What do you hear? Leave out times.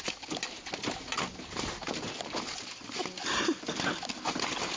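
A Curly pony's hooves clip-clopping as she pulls a cart over a bumpy trail, with the cart and harness knocking and jiggling along.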